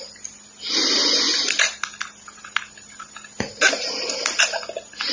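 Cockatiel making breathy hisses into a clear plastic cup, two of them about a second long, with sharp clicks of its beak knocking against the cup's rim in between; the clicks are the loudest sounds.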